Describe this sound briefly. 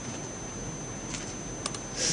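Plastic zip-lock bag being handled, crinkling and clicking in short bursts of small sharp clicks.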